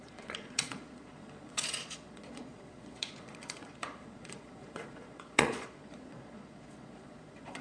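Small plastic clicks and taps of Lego pieces being handled and pressed on a model car on a wooden tabletop. They come at irregular moments, with a louder knock about five and a half seconds in.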